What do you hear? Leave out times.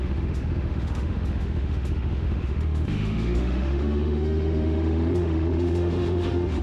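Motorcycle engine running steadily while riding.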